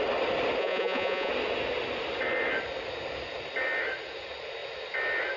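Radio hiss and static with three short bursts of high data tones about a second and a half apart: the SAME header of an Emergency Alert System activation coming through the radio.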